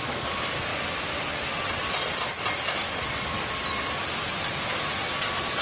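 Heavy earthmoving machinery, hydraulic excavators and a wheel loader, running with steady diesel engine and machinery noise. A thin, high metallic squeal rides over it for about a second and a half in the middle.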